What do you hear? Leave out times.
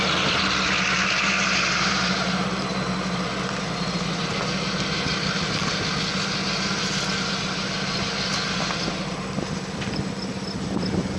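Steady low engine hum under a broad rushing hiss.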